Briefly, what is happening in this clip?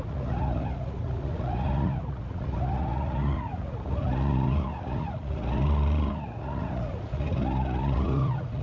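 ATV engine revving up and down over and over while it pushes through deep muddy water.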